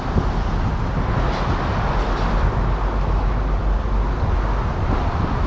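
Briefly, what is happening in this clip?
A car running.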